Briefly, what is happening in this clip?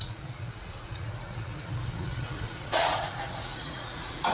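Chopped mango pieces dropping into a pot of thin custard drink.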